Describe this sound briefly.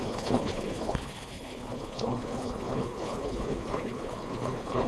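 Steady, fairly quiet engine and road noise inside a moving vehicle's cabin. A few faint clicks sound over it.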